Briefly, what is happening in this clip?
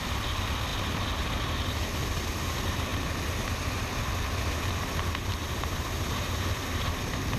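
Wind rushing over a skydiver's camera in freefall.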